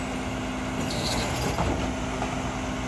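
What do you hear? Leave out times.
Mack LEU refuse truck with a Labrie side-loader body.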